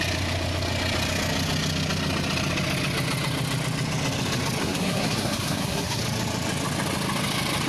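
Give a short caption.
Diesel locomotive engine running loud under power as it pulls a commuter train out of the station, its engine note rising and falling slightly.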